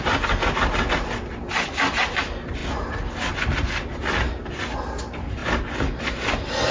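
A cloth rag rubbing and wiping over the plastic case of a car battery in quick, repeated strokes.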